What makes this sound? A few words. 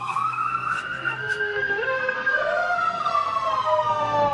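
siren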